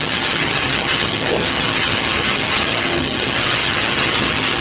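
Handheld heat gun blowing hot air in a steady hiss. It is held over the cap of a 5-gallon water jug to shrink its plastic seal.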